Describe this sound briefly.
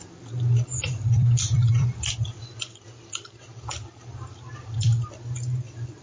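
Close-miked chewing of a mouthful of fried onion pakora and rice, in uneven low mouth sounds broken by many sharp, wet mouth clicks.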